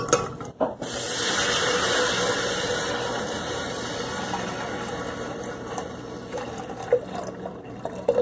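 A couple of sharp knocks as the pot is stirred, then water poured from a plastic bottle into an aluminium pressure cooker: a steady splashing pour that starts suddenly about half a second in, loudest at first and slowly easing off, with a few small clinks near the end.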